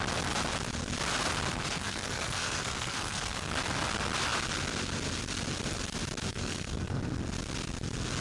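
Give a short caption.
Racing kart engine running steadily at speed, heard from the onboard camera on the kart.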